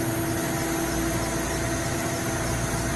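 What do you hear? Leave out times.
Helicopter engine and rotor noise heard from inside the cabin at the open door: a steady whine over a low rumble, without change, during a winch lift of a person from a flooded rooftop.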